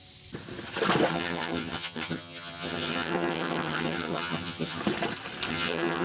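A sackful of round fruits emptied into a concrete tank of water: splashing and sloshing with many small knocks and plops as the fruits drop in. It comes in three loud surges, starting about half a second in and easing off shortly before the end.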